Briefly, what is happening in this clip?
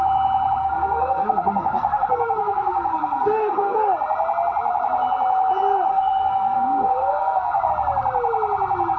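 Fire truck siren wailing.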